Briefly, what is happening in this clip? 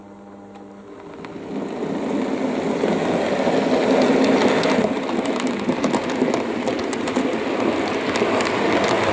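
OO gauge model locomotive, 45596 Bahamas, and its train running along the track.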